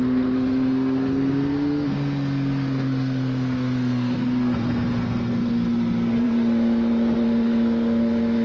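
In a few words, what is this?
motorcycle engine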